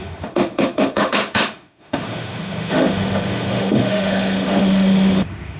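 A rapid run of about six sharp knocks on a plywood table top, about five a second, as it is worked into place on its plywood frame. After a short break, a steady low hum with background noise follows.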